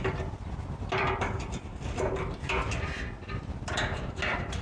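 A wrench turning a rusted bolt inside a steel 55-gallon drum: about five sharp metallic clinks at irregular intervals, some ringing briefly in the drum.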